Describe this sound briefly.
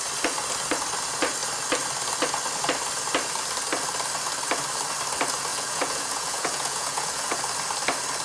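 Electric stand mixer running steadily as it beats cream cheese with instant pudding mix.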